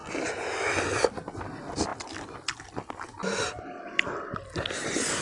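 A person chewing a mouthful of duck biryani close to the microphone, with scattered sharp mouth clicks and smacks.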